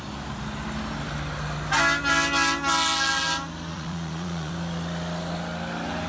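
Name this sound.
truck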